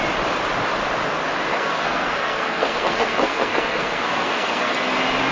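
Road traffic hiss from cars passing along the street, with a Mini hatchback driving by close about halfway through and a short run of quick light knocks as it goes. Near the end a faint whine rises from the approaching Alstom Citadis tram.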